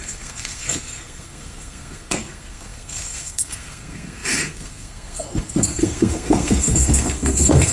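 An excited Boxer dog shifting about at the top of the stairs, then running down a flight of stairs, its paws thumping in a quick, loudening run over the last two seconds or so.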